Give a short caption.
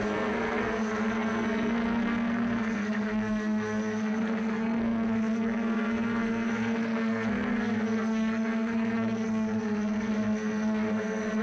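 Quadcopter's electric motors and propellers buzzing in flight, heard from a camera mounted on the frame: a loud, steady hum whose pitch shifts a little a few times as the throttle changes.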